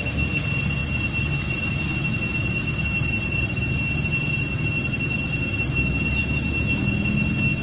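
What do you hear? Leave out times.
Steady low rumble with a constant high-pitched whine over it, and a few faint short chirps.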